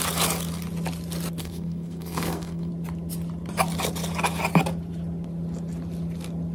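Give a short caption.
Paper and cardboard packaging being handled and unpacked by hand: scattered rustling, crinkling and tearing with light clicks and taps.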